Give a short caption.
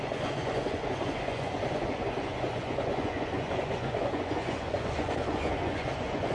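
A long container freight train hauled by a JR Freight EF210 electric locomotive passing close by, its wagon wheels clattering over the rail joints. The noise holds steady.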